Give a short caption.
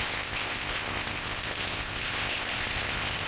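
Sleet striking surfaces close by: a dense stream of small ticks over a steady hiss, with a low rumble of wind.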